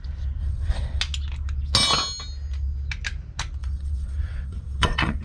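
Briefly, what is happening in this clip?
Steel hand tools clicking and clinking: a socket on a universal-joint (wobble) extension and ratchet being handled and fitted up into a tight space.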